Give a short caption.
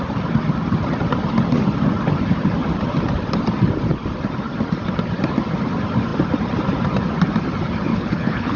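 Ride-on miniature coal-fired steam train running along its track: a steady rumble of wheels on rail with frequent irregular clicks and knocks.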